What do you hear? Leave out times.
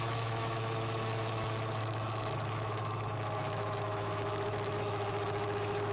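Motor scooter engine running steadily at cruising speed, heard from on board: a constant, loud drone whose pitch drifts slightly up and down.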